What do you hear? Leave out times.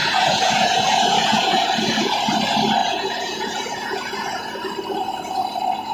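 Tractor-driven mobile rice mill running steadily while it mills Mansoori paddy, with a constant hum and whine from its huller, polisher and blower.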